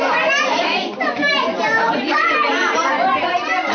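Many high-pitched voices chattering and calling over one another, children's voices among them, in a crowded room.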